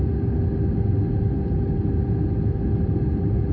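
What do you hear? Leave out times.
Airbus A320 cabin noise: the engines and the airflow make a steady, loud rumble with a constant hum running through it.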